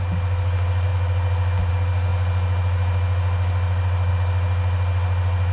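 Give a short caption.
A loud, steady low electrical hum with fainter steady higher tones above it, unchanging throughout.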